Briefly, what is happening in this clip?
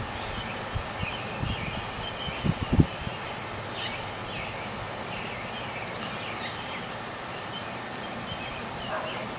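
Outdoor yard ambience with small birds chirping steadily in the background.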